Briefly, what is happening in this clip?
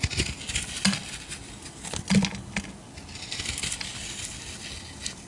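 Bars of soap being cut with knife blades.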